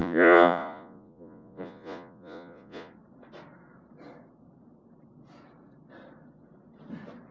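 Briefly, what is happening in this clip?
A person doing burpees on a carpeted floor.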